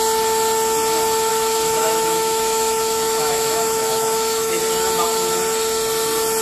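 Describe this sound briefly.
Vacuum cleaner switched on.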